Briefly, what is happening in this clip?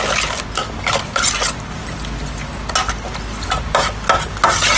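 Metal spoon stirring a watery chili, shallot, fish-sauce and lime dressing in an aluminium saucepan.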